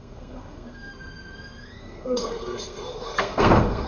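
A thin, slightly rising squeak about a second in, then a loud, heavy thump near the end.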